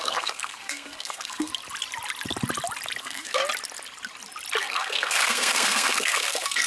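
Stream water poured from a steel container into a canvas Millbank filter bag, splashing as it fills, over the trickle of a shallow stream. The pour grows loud about five seconds in.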